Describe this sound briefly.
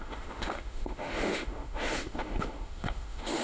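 Close-miked eating sounds.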